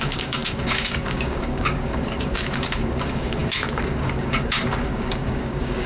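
Scissors snipping the seal on a smartphone's cardboard retail box, then the box handled and turned in the hands, with crackling, rubbing and scattered clicks, two of them sharper a little past the middle.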